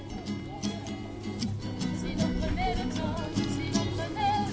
Ploubazlanec public market
2 young girls singing il y a, by Vanessa Paradis.
Ploubazlanec, France, 1 July 2010